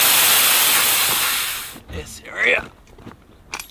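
Loud, steady rush of air escaping from the valves of inflatable stand-up paddleboards as they are pressed flat to deflate. It cuts off suddenly about halfway through, followed by a short voice sound and a couple of sharp clicks near the end.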